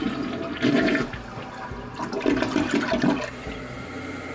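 Dual-flush toilet flushed on its small half-flush button: water rushing into the bowl, gurgling loudest between about two and three and a half seconds in, then settling to a steadier, quieter rush of water.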